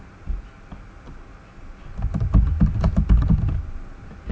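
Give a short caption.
Computer keyboard typing as payment card details are entered.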